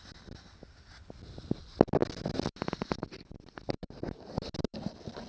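Wire-mesh minnow trap being handled among dry leaves: rapid crackling and clattering that thickens about two seconds in and keeps going in uneven bursts.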